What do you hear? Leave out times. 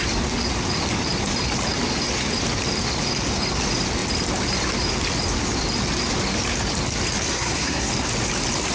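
Steady rush of the Niagara River's current flowing past a rocky bank.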